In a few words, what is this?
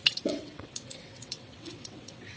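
frying pan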